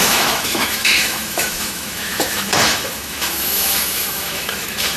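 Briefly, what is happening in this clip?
Metal tongs working baked chicken leg quarters off a foil-lined baking tray onto a ceramic plate: scattered sharp clinks, knocks and scrapes over a faint hiss.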